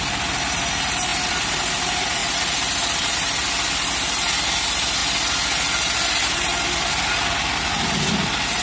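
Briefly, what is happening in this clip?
Homemade band saw sawmill running and ripping a teak log lengthwise: a steady machine drone with the hiss of the blade cutting through the wood.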